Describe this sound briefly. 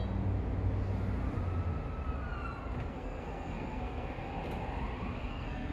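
Inside a Toei 5500 series subway car.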